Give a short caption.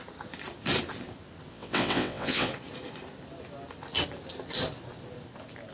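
Close-miked eating sounds: biryani rice being squeezed and mixed by hand on a plate.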